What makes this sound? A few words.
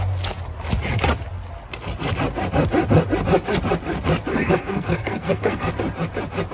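hand saw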